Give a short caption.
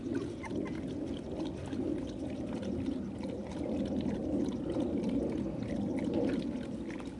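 Boxer puppies and their mother lapping and slurping from a steel bowl, a continuous wet sound that grows gradually louder.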